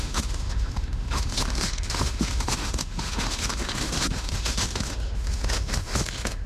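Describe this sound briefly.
A freshly landed hamachi (young yellowtail) thrashing on a concrete breakwater: a dense, uneven run of slaps, scrapes and crackles. Wind rumbles low on the microphone throughout.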